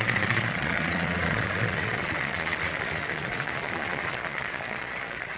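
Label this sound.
vehicle engine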